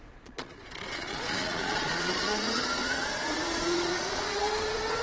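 Electric motor of the Agni X01 racing motorcycle accelerating hard: a whine that starts about a second in and rises steadily in pitch, over a rushing noise. Two short clicks come just before it.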